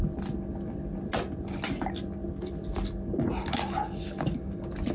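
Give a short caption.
A person drinking from a thin plastic water bottle: swallowing and crackling of the plastic, with a few sharp clicks.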